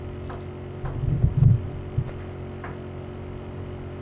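Handling noise as a CD box set is worked open on a table: a short cluster of soft, dull thumps about a second in, then a single tick and a few faint clicks.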